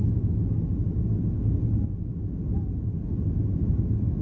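Steady low roar of a Boeing 737's jet engines and rushing air, heard from inside the passenger cabin as the airliner descends to land.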